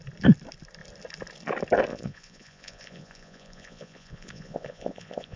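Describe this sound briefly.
Underwater ambience picked up by a camera underwater on a coral reef.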